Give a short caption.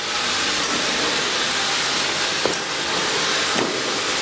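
Steady loud hiss of a running automatic bottle filling, plugging and capping machine.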